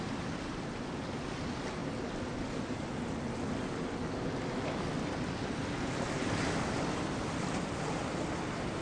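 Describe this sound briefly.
Steady wash of wind and surf, with wind buffeting the microphone.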